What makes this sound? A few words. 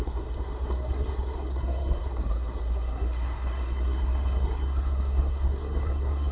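train horn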